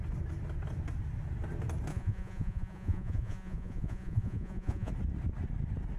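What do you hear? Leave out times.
Miniature park train running along its track, heard from an open passenger car: a steady low rumble with scattered clicks and knocks from the wheels and cars.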